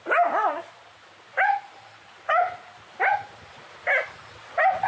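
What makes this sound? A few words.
dog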